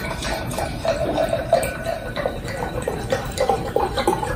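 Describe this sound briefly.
Red wine being poured from a bottle into a cut-glass wine glass: a soft, uneven glugging trickle of liquid.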